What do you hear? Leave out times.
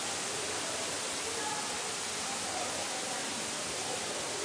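Greenhouse misting system spraying water.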